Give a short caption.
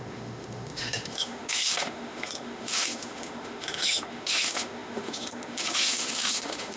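A small metal spatula scraping and crinkling across parchment paper on a baking sheet as crispy smashed potatoes are lifted off and set on a plate, in a series of short irregular scrapes and rustles.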